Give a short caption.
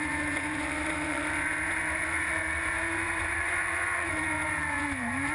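Onboard sound of a 2011 Yamaha R1's crossplane inline-four engine at speed, over steady wind rush.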